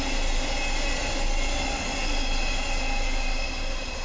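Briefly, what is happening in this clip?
Container wagons of a freight train rolling past on the rails.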